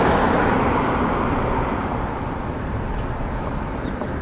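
Outdoor traffic noise: a steady rumble of vehicles, loudest at the start and slowly fading.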